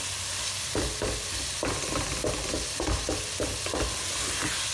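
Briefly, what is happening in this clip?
Cauliflower and potato frying in oil in a metal pot with a steady sizzle, while a wooden spatula stirs and scrapes them, knocking against the pot. The knocks come scattered.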